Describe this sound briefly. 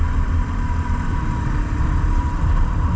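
BMW R1150GS Adventure motorcycle's flat-twin boxer engine running steadily while the bike is ridden along.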